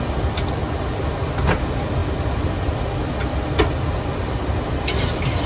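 Steady flight-deck noise of a Boeing 737-800 in flight on approach: an even rush of airflow and air conditioning over a low rumble, with a few faint clicks.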